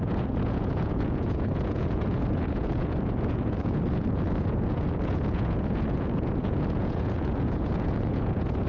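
Steady, loud wind rush buffeting the microphone of a moving camera, heaviest in the low end, with no distinct events standing out.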